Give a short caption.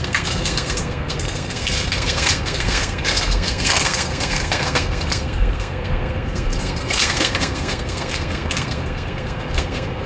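Foil wrapper of a Panini Prizm football card pack being torn open and crinkled by hand, in irregular bursts of rustling.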